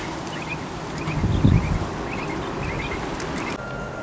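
Quail giving soft, high chirps, repeated every so often, with a low bump about one and a half seconds in.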